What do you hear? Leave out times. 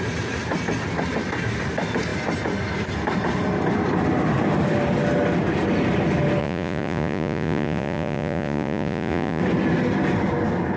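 Freight train of open gondola wagons rolling past at speed close by, wheels clacking over the rails.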